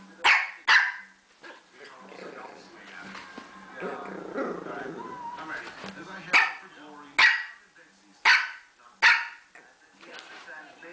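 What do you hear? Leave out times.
Bichon frise puppy giving sharp, high play barks, about nine in all, mostly in quick pairs, while crouched in a play bow inviting a game.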